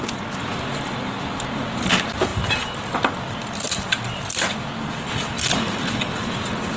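Kitchen knife cutting water spinach stems on a wooden cutting board: a handful of separate, irregularly spaced sharp chops, two of them louder than the rest.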